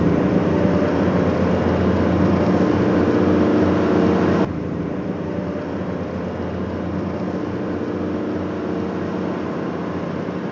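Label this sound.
vehicle interior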